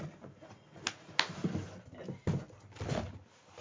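Cardboard packaging being handled as parts are lifted out of a mixer grinder's box: two sharp knocks a little over a second in, then rustling and scraping of cardboard.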